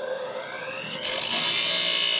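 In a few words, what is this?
bench grinder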